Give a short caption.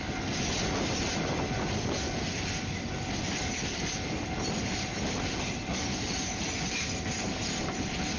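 Diesel locomotive R51 passes close by.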